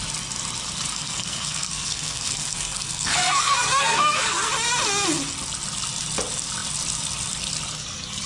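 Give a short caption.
Bathroom sink faucet running steadily into the basin with its aerator and flow restrictor taken out, so the water comes at full, unrestricted flow.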